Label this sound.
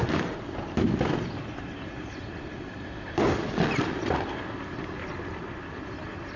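bang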